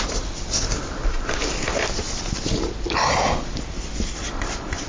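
Handling of plastic CD cases and packaging: light clicks and rustling, with a louder rustle about two and a half seconds in.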